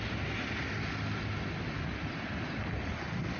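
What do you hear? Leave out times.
Jet engines of an Airbus A320-216, its CFM56 turbofans, heard as a steady distant rumble from high overhead.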